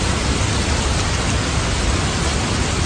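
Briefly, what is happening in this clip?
Steady heavy rain falling on the ground.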